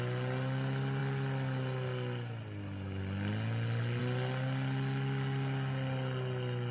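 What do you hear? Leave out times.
Portable motor fire pump engine running.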